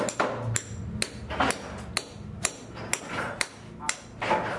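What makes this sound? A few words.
hammer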